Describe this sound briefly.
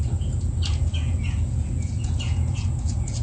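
Small birds chirping in quick short notes over a steady low hum.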